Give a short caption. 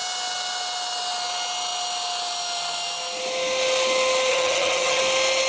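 Compact trim router running as it routes a chamfer along the edge of a wooden rafter board, a high motor whine.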